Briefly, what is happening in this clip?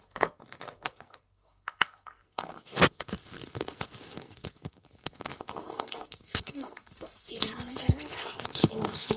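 Small objects being taken out and handled: irregular clicks and knocks.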